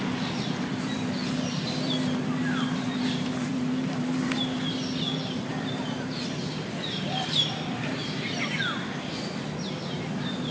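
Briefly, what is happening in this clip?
Several birds chirping and calling in the trees.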